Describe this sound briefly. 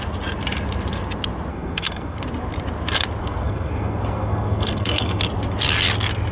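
Metal via ferrata lanyard carabiners clinking and scraping on the steel safety cable and against each other: a few sharp clicks.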